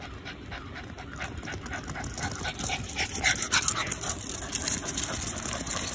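An elderly pug panting rapidly and hard from running, in quick, even breaths that grow gradually louder.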